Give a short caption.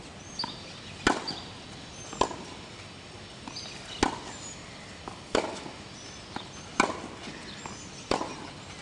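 Tennis ball hit back and forth in a baseline rally on a clay court.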